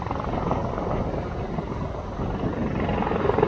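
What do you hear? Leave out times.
Single-turbine Airbus H130 helicopter in flight on approach.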